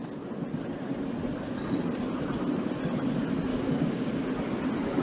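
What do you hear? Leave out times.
Miniature steam railway heard from aboard its passenger carriages: a steady rumble and clatter of small wheels on the track.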